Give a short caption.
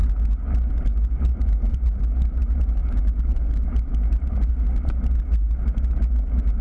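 Steady, loud low rumble of wind buffeting and gravel-tyre vibration picked up by a camera mounted on a moving bicycle, with faint scattered crunching ticks from the gravel.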